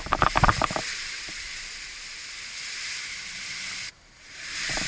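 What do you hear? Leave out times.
Wind gusting over the microphone.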